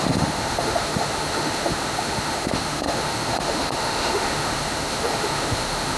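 Steady running noise of a boat under way on a Yamaha 70 hp outboard, with three short sharp knocks a little past the middle.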